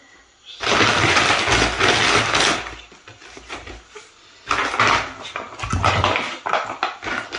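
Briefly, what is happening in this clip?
Plastic bag and foil-lined paper bag crinkling and rustling as they are handled and the powdered aluminium is tipped into the bag of ammonium nitrate.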